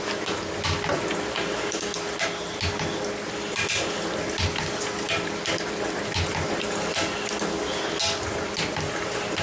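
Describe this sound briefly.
Torque wrench set to 45 foot-pounds, clicking sharply as it is fitted to bolts on a cast-iron cover and pulled, again and again with short gaps: each bolt is being rechecked at its final torque. Light metal clinks of the socket seating on the bolt heads come between the clicks.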